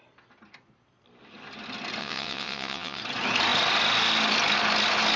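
Corded 1/2-inch variable-speed hammer drill, used as a plain drill, boring through steel angle iron with a high-speed-steel step bit. The motor spins up about a second in, gets louder about two seconds later, and cuts out near the end, beginning to spin down.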